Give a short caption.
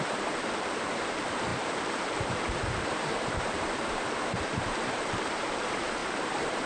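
Steady rushing of a flowing creek, an even water noise.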